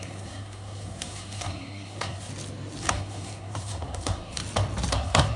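Fork mashing boiled potatoes on a stainless-steel plate: irregular taps and scrapes of metal on metal, busier in the second half.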